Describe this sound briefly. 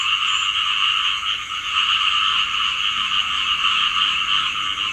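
Steady, dense chorus of frogs croaking.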